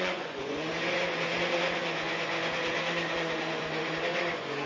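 Drag-racing pickup's engine snapping up to high revs and held there while the rear tyres spin in a smoky burnout, over a hiss from the spinning tyres. The revs sag briefly near the end, then climb again.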